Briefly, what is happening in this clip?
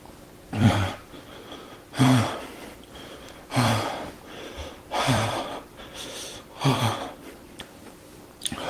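A man breathing hard through his mouth after eating the Paqui One Chip Challenge chip.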